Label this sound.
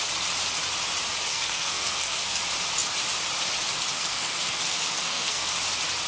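rain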